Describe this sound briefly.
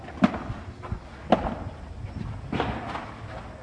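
Padel rally.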